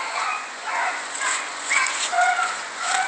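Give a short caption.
Hounds baying on a rabbit's trail.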